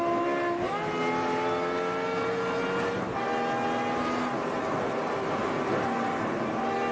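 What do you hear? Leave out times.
Supercharged V10 engine of a BMW E60 M5, heard from inside the cabin under way at speed. The engine note sags slightly.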